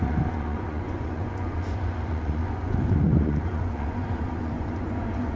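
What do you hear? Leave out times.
Freight train rolling past with a pair of mid-train BNSF diesel locomotives working.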